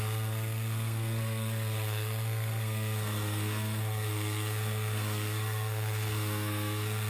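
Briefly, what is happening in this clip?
AGM 30cc single-cylinder two-stroke petrol engine of a large radio-control model plane running steadily in flight, heard loud and close from a camera mounted on the airframe, its pitch wavering slightly with the throttle.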